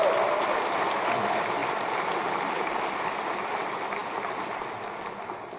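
Audience applauding, slowly dying away.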